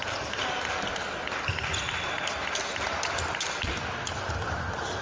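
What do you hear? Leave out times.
Table tennis rally.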